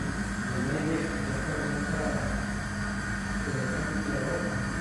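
Somfy motors in a bank of motorized Roman shades running together: a steady motor hum and hiss with a few held tones and no change in pitch.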